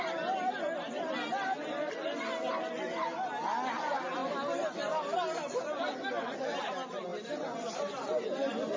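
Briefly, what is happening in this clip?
A young girl crying and wailing, over a dense murmur of overlapping adult voices from mourners crowded around her.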